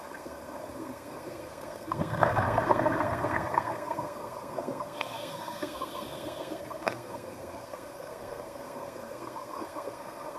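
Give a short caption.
Scuba diver breathing through a regulator, heard underwater.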